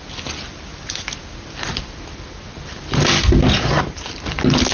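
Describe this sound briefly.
Thick white slime being kneaded and squeezed by hand, giving a run of sharp sticky pops and clicks.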